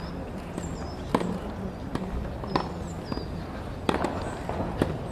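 Sparse sharp cracks about a second or so apart, over open-air background noise, with a small bird's high chirps sweeping downward in between.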